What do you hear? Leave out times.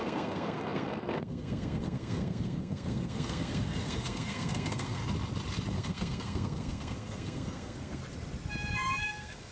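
Wind buffeting a moving camera's microphone, a steady low rumble as the camera travels along the runway with the cyclists beside a landing human-powered aircraft.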